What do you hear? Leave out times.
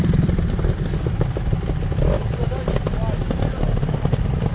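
Trials motorcycle engine running steadily at low revs, a close, low, rapid thrum as the bike sits on the trail.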